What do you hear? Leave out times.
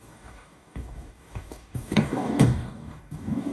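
Kitchen cabinet doors and drawers of a fifth-wheel RV being opened and shut, with a few sharp knocks as they close.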